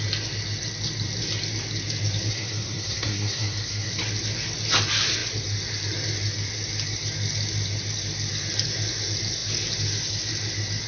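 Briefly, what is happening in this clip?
Dough rings frying in hot oil in a frying pan, a steady faint sizzle, with a few short clicks as more rings are laid in.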